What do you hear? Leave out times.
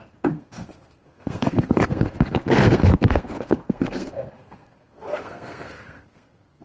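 Handling noise: light clicks and scraping as a mouse trap is handled on a galvanised metal box.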